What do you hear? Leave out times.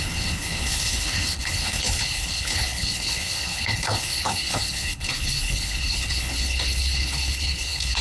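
Crickets chirring steadily at two high pitches, with a few sharp clicks and taps of a spoon and chopsticks against the metal mookata grill pan.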